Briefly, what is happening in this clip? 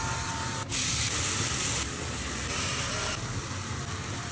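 A kitchen knife chopping on a plastic cutting board, two sharp strokes.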